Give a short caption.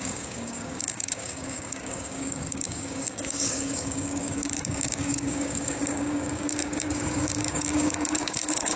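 Riding a bicycle in traffic: scattered clicks and rattles from the bike over the road and a steady low hum that rises slightly in pitch.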